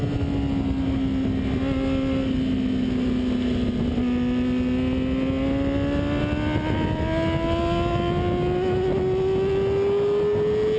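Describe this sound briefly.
Yamaha R6's inline-four engine at race pace, heard from onboard the bike over wind rush. Its pitch drops as it slows into corners and rises slowly as it pulls out again.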